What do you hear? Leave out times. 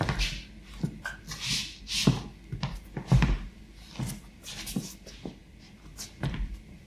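Footsteps of soft high-top training shoes on a wooden parquet floor during footwork drills.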